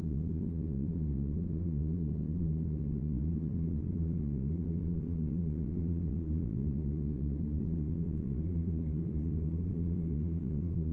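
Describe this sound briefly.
Boeing 737 jetliner's engines at takeoff power, heard from inside the cabin as a steady low rumble while the plane leaves the runway and climbs out.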